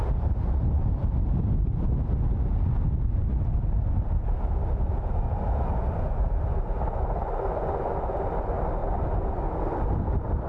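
VH-60 White Hawk helicopter running, a loud steady low rumble of its twin turboshaft engines and rotor, with the mid-range filling out about six and a half seconds in.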